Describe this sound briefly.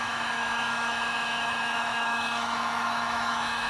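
Hot-air heat gun running steadily, a motor hum over a blowing hiss, shrinking a ring cut from a plastic bottle onto a shock absorber's metal spring-cover tube.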